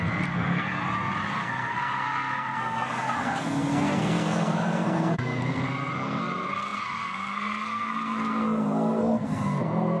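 Subaru Impreza's flat-four engine revving hard through a track corner, its pitch rising and falling with a sudden drop about halfway through, with tyres squealing.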